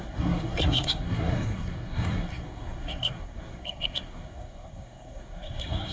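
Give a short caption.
Domestic duckling peeping: short, high cheeps in scattered clusters, with low rumbling noise underneath.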